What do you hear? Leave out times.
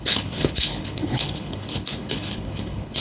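Plastic front bezel of an Acer laptop display being prised off by hand: a run of sharp plastic clicks and snaps as its clips let go.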